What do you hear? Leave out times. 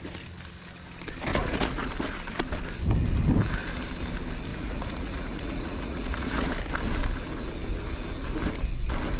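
Mountain bike riding down a dry dirt trail: tyres running over loose dirt and gravel, scattered clicks and rattles from the bike, and wind rumbling on the camera microphone.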